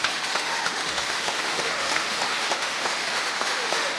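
Crowd applauding: many hands clapping densely and steadily.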